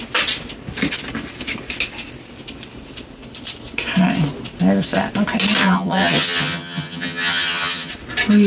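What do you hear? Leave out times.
Small handling noises of craft materials on a cutting mat: rustles, light taps and clicks as a sign and its wire hanger are worked by hand.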